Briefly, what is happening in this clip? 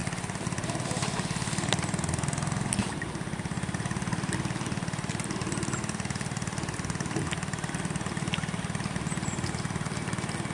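Small boat motor running steadily at low speed, a constant low hum.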